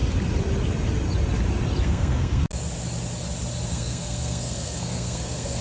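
Outdoor ambience: a steady low rumble, then after an abrupt cut about two and a half seconds in, a quieter steady background with a thin, high, continuous insect buzz.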